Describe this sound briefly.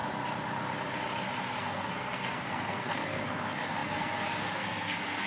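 Hero Majestic moped's small single-cylinder two-stroke engine running steadily at idle.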